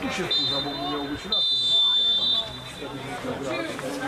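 Referee's whistle blown twice, a short blast and then a longer, louder one, over players' and spectators' shouts: the whistle ending the first half.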